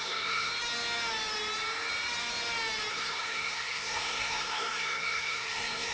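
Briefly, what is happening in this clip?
Handheld electric trim router running as it cuts a hinge mortise into the edge of a wooden door. Its high whine wavers up and down in pitch as it is pushed back and forth through the wood.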